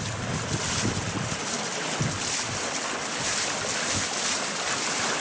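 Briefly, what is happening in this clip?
Wind buffeting the microphone over the rush and hiss of water along the hulls of a Tricat 25 trimaran under sail.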